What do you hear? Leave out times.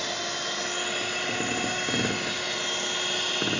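Electric hand mixer running at a steady whine, its beaters whipping cream.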